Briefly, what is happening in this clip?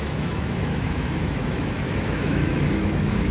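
Steady low hum of a motor vehicle engine running, with the general noise of street traffic.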